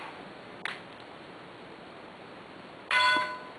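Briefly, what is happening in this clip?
Knipex Cobra pliers working on a 7/8-inch Type L copper pipe: a few sharp metallic clicks.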